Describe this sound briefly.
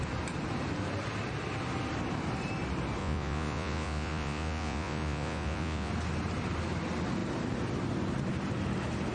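Steady busy-street noise with a low rumble of passing traffic.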